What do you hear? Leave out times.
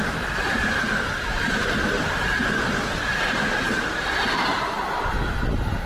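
EP2K electric locomotive hauling a passenger train, approaching and passing at speed.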